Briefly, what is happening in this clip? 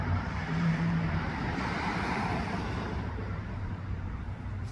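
A motor vehicle passing.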